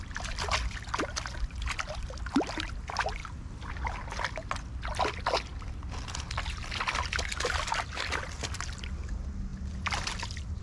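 A small hooked fish splashing at the water's surface as it is lifted out on a hand pole, followed by a string of irregular clicks, rustles and crackles as it is handled in the grass at the water's edge.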